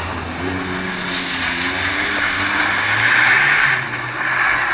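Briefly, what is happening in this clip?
Car drifting on a snowy road, its engine revving up and down several times as it slides, over a steady hiss from the wheels in the snow.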